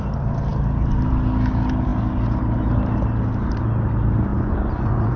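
Steady low engine-like hum, with a few faint clicks and knocks over it.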